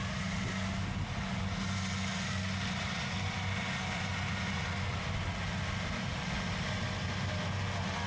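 Kubota DC70 combine harvester's diesel engine running steadily with a low, even drone, under a broad rushing noise from the machine at work in the rice.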